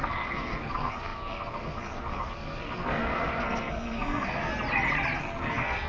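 Many small birds chirping and singing at once in a dense, steady dawn chorus.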